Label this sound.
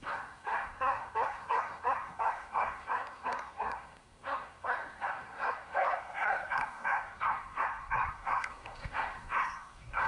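dog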